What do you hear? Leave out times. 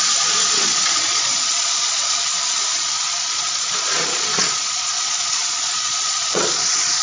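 Chopped onions and tomatoes sizzling in hot oil in a kadai, a steady frying hiss as the masala base cooks down.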